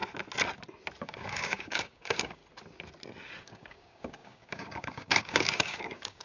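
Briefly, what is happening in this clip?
Drawknife shaving a long wooden strip on a shaving horse.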